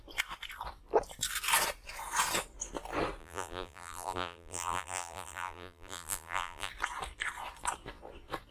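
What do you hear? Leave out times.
A person biting into and chewing frosty, waffle-shaped pieces of frozen ice: repeated crisp crunches, with several louder bites spread through and crackly chewing in between.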